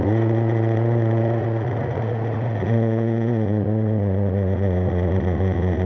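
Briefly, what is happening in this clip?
Triumph TR3's four-cylinder engine through a Monza exhaust, driving on the road.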